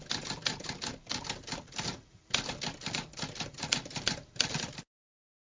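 Manual typewriter typing: a quick run of key strikes, a short pause just before the halfway point, then more strikes until it cuts off suddenly a little after four and a half seconds in.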